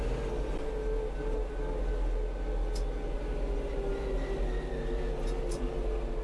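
Tümosan 6065 tractor's diesel engine running steadily at road speed, heard from inside the closed cab: a continuous low drone with a held tone above it. A few short clicks sound around the middle.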